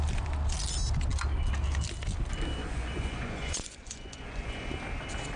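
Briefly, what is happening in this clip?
Cement mixer truck rumbling alongside at very close range, with rattling.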